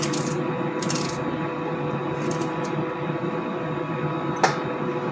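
Small knife slicing a red onion held in the hand, each cut a short crisp crunch that comes about once a second, over a steady background hum. One sharper click comes about three-quarters of the way through.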